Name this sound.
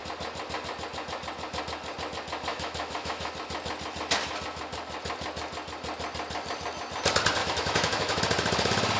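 motorcycle engine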